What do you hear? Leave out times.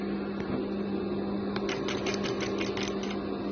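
Industrial sewing machine running steadily with a constant hum as it stitches gold braid trim onto satin fabric.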